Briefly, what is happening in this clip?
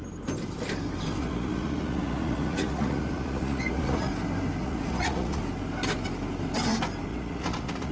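XCMG XE140 crawler excavator's diesel engine running steadily as the machine drives its steel tracks up onto a low-bed trailer, with scattered clanks from the tracks.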